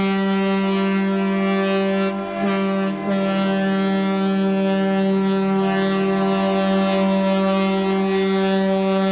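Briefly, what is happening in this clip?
Ships' horns sounding one long, continuous blast: several deep horns of different pitch overlap, and the sound cuts out for an instant a few times.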